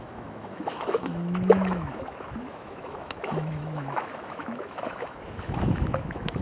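Shallow river water splashing and sloshing around a wading angler's hands and legs as a brown trout is released and swims off, with scattered small splashes and a louder rush of water about five and a half seconds in. A few brief low humming tones sound about two, four and near the end.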